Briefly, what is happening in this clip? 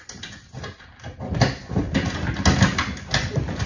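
Irregular rustling, scraping and clicking of electrical cables being handled and pushed into a breaker panel.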